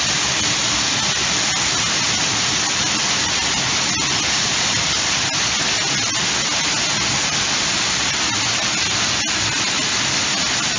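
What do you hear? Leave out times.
Steady rush of water from a small waterfall splashing onto rocks.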